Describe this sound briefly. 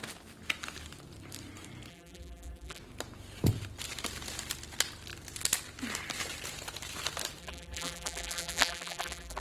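Plastic bubble mailer crinkling and rustling as it is handled and pulled at to open it, in many small irregular crackles.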